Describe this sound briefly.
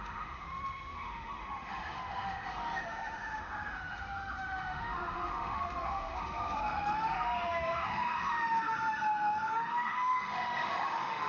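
Several fire truck sirens wailing at once, their rising and falling pitches overlapping and growing louder as the rigs approach.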